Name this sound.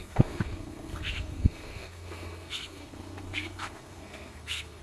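animal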